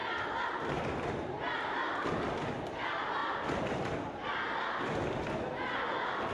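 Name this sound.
crowd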